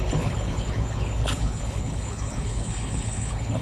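Outdoor ambience: a steady high insect trill over a low rumble, with one sharp click about one and a half seconds in.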